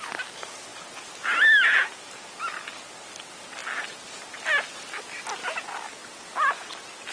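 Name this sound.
puppy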